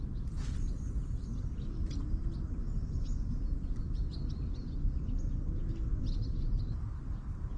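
Small birds chirping and calling over a steady low rumble, with one short sharp noise about half a second in.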